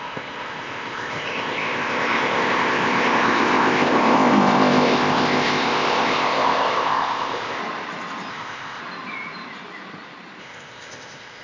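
A vehicle passing by: a rushing noise that swells for about four seconds and fades away over the next five.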